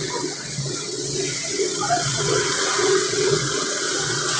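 Steady machine noise: a hiss over a low hum and a mid-pitched drone, growing a little louder about one and a half seconds in.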